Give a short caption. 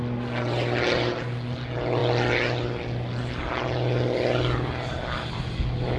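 Edge 540 aerobatic plane's flat-six piston engine and propeller running hard through a display.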